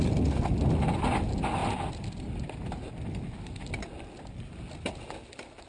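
Mountain bike rolling over a rough dirt trail with wind on the microphone: a low, noisy rumble that fades over the second half, with a few light clicks and rattles.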